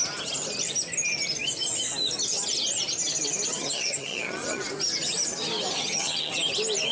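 An orange-headed thrush singing a fast, varied stream of high chirps and whistles, overlapping with the songs of many other songbirds.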